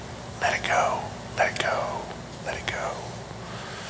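A man whispering three short phrases about a second apart, softly and hissily, over a faint steady room hum.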